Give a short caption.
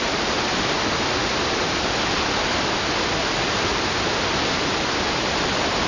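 Waterfall.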